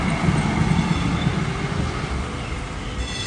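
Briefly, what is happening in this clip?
City trams running.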